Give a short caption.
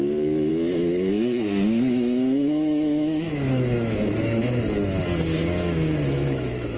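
1982 Frigerio-Puch 250's two-stroke single-cylinder engine, heard close from a camera on the bike, revving hard under load. Its pitch climbs and drops back over and over as the rider works the throttle and shifts gears over rough ground.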